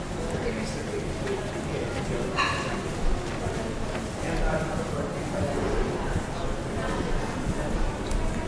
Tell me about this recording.
Late afternoon walk around old Evora Patéo de S. Miguel>> Templo>>P. Giraldo >> R.5 Outubo>> Sé